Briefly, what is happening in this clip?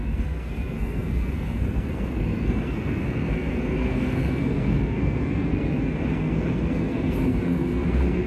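Electric multiple unit pulling out of an underground station platform.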